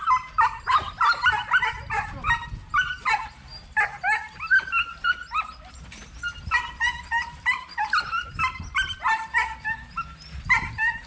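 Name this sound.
dog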